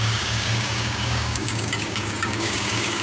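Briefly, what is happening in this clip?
A steady hiss with a low hum from the stove under a hot nonstick frying pan.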